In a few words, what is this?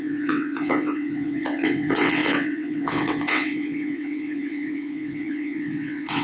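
dishes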